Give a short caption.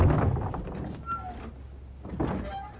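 Wooden lattice double doors being pushed open.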